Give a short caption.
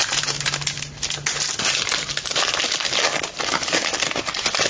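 Trading card pack wrapper being torn open and crinkled.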